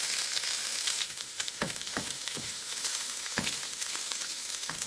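Pork pieces frying in their own rendered fat in a nonstick pan: a steady sizzle, with a handful of sharp clicks from about one and a half seconds in.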